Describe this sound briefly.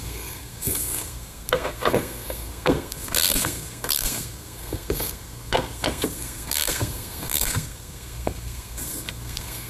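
Hand ratchet clicking in short, uneven bursts as the door hinge bolts are snugged back up.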